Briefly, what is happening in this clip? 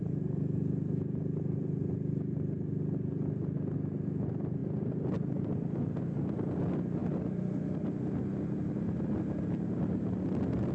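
Suzuki Intruder VL800's 45-degree V-twin engine running steadily at highway cruising speed.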